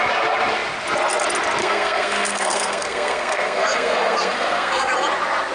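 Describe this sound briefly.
Silence.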